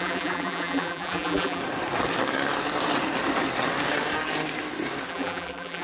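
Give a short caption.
Landxcape LX790 robotic lawn mower running its brushless blade motor through tall, wet weeds.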